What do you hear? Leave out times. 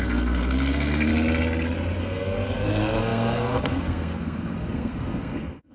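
Audi RS Q3's turbocharged five-cylinder engine through a straight-piped exhaust, revving loudly as the car accelerates away. Its pitch climbs and drops back in several surges.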